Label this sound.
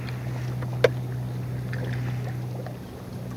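kayak paddle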